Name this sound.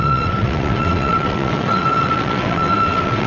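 backup alarm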